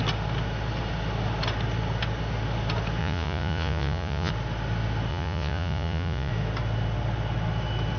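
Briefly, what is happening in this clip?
LS compact tractor's diesel engine running steadily while its backhoe digs around a stump.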